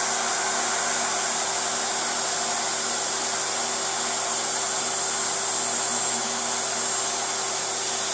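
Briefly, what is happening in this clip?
CNC router spindle running at high speed while an end mill cuts a clear plastic block. It makes a steady, even, high-pitched whine, mixed with the rush of a dust-extraction vacuum.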